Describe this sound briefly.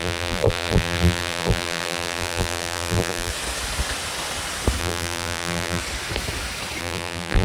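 Steady rushing water noise with scattered, irregular sharp ticks.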